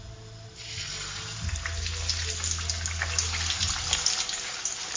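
A thin, crumb-coated chicken cutlet sizzling and crackling in hot oil in a frying pan. The sizzle starts about a second in, as the cutlet goes into the oil, and keeps up steadily.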